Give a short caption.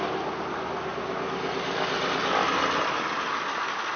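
DHC-2 Beaver floatplane's Pratt & Whitney R-985 nine-cylinder radial engine and propeller running at low power as the plane taxis on the water on its floats.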